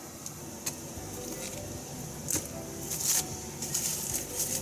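Light handling noises at a kitchen counter: a few sharp clicks and knocks, the loudest a little after halfway, over a faint steady background hum.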